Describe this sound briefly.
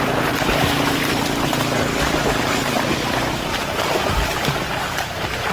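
Two swimmers splashing through pool water at front crawl, arms slapping the surface and legs kicking, over a steady wash of churned water.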